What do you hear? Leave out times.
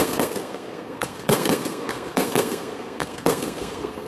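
Fireworks display.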